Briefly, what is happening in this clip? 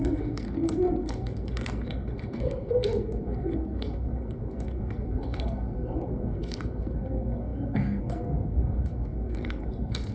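Paper burger wrapper and plastic sauce sachets crinkling and tearing as they are handled, in scattered small clicks and rustles.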